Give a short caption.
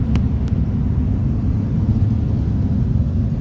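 A vehicle driving on the road, a steady low rumble of engine and tyres.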